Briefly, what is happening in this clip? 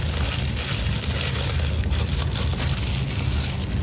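Plastic food-prep glove crinkling as a gloved hand squeezes lime halves over a clay mortar for the salad dressing, with a few faint ticks over a steady low hum.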